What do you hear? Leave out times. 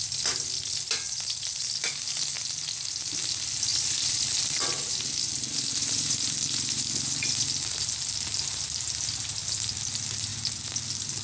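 Garlic cloves sizzling steadily in hot cooking oil in a wok, with onion later added to the frying.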